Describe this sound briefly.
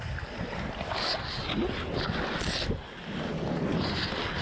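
Wind buffeting the microphone over lapping, splashing water, with a few sharp knocks, as a canoe is launched off the shore into choppy water.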